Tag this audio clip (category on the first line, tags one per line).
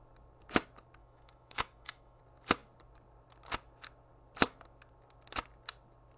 Sound effects > Objects / House appliances
camera
lens
fuji-instax-mini-9
Blue-brand
Blue-Snowball
off
shutter
foley